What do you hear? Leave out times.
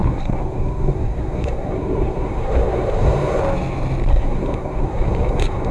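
Smart ForTwo 600's small three-cylinder petrol engine heard from inside the car under hard acceleration, its pitch climbing several times as it revs up through the gears, over loud road and wind noise.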